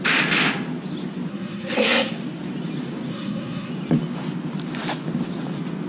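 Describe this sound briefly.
Irregular knocks, clatters and scrapes of handling as the aluminum guide plank is lifted off the ash log and the cut slab is moved.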